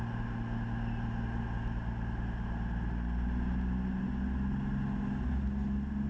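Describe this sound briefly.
Class 221 Super Voyager diesel-electric train pulling away from a station platform: its underfloor Cummins diesel engines run at idle.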